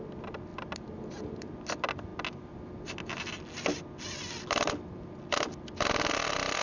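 Cordless drill driving a screw through a pre-drilled pilot hole into a carbon fiber side skirt extension. Light clicks of handling come first, then a few short bursts of the drill about four seconds in, then a longer run from about six seconds.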